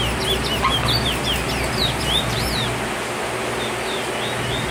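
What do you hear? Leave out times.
Caged bullfinch chirping.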